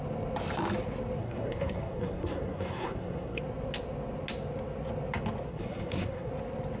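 Desk sounds while studying: scattered light clicks and taps with short scratchy rustles of pen and paper, the loudest rustle about half a second in. A steady faint hum runs underneath.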